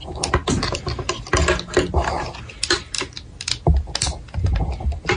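Irregular sharp plastic clicks and snaps from a Transformers Kingdom Rhinox action figure as its parts are folded and its joints are worked by hand during transformation.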